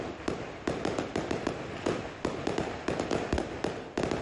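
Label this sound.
fireworks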